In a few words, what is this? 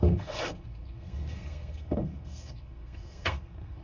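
woodworking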